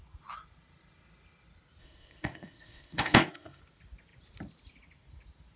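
A metal spoon clinking against a glass honey jar and glass bowl while thick honey is spooned out, a few sharp clinks with the loudest about midway. Birds chirp faintly in the background.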